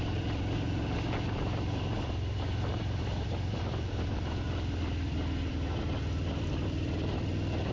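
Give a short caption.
Vehicle engine running under way, with wind noise on the microphone.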